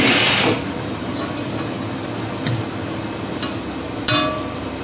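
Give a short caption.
Metal tongs clinking against a pan and a stainless steel bowl as poached mushroom pieces are lifted out of their cooking liquid.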